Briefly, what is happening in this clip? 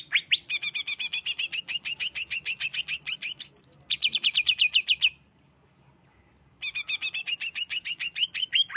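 Greater green leafbird (cucak ijo) singing in two long runs of fast, evenly repeated chirping notes.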